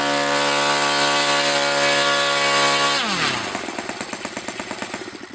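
O.S. 155 FS-a four-stroke glow engine with an APC 17x8 propeller running steadily at full throttle, near its 8,650 rpm peak. About three seconds in it is cut off: the pitch drops quickly, and it winds down in separate, slowing beats to a stop.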